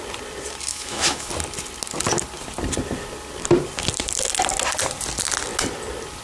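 Rustling and crackling right at the microphone as a chinchilla's fur brushes against the camera, with a dense run of sharp crackles between about three and a half and five and a half seconds in.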